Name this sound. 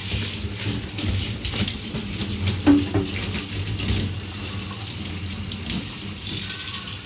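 water tap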